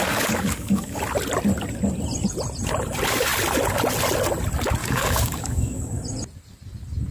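Large catfish thrashing in shallow water at the bank, throwing up repeated loud splashes one after another. The splashing stops about six and a half seconds in.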